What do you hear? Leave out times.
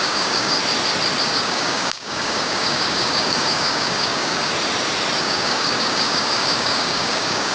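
Hardwood campfire crackling, with several sharp pops at irregular intervals, over the steady rush of a mountain stream. Insects chirp throughout in repeated short pulsed trills.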